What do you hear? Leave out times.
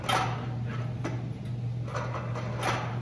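A thin sheet-steel fender panel being handled and rolled through an English wheel.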